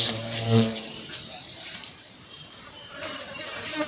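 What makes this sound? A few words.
bird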